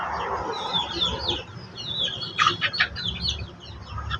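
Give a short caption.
Chickens clucking on and off, against a steady run of short high chirps.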